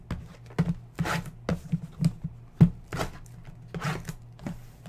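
Shrink-wrapped cardboard trading-card boxes being shuffled and set down on a desk: a string of irregular knocks with the rustle of the plastic wrap.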